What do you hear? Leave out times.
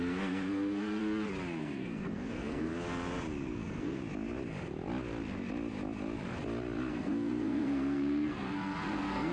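Off-road dirt bike engine racing hard around a motocross track, heard close from on the bike, its pitch climbing and dropping over and over with the throttle and gear changes.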